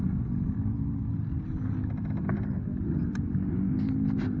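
Off-road racing engines running around a dirt track at a distance, a steady low drone, with a few faint clicks in the second half.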